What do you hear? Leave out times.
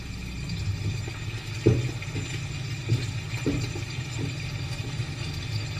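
Kitchen handling noise.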